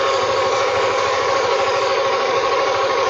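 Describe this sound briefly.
A vehicle engine running.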